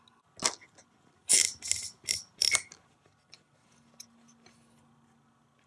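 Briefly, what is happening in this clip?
Plastic parts of a Hot Wheels Auto Dealership playset clicking, rattling and scraping as they are worked by hand, with a die-cast car moved over the plastic turntable and elevator. The sounds come in short irregular bursts with pauses between them.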